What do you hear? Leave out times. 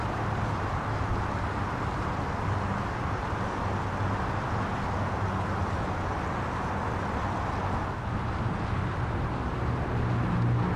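Ferrari F12tdf's 6.3-litre V12 idling steadily, with no revs.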